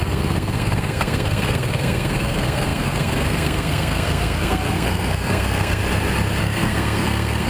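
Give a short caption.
Onboard sound of a Sodi RT8 rental kart's single-cylinder four-stroke engine running hard, its pitch rising and falling as the driver accelerates and lifts through the corners, with a few brief drops in level. Other karts' engines run close around it.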